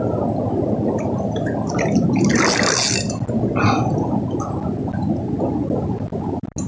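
Steady low rush of flowing river water, with a brief louder splash about two seconds in.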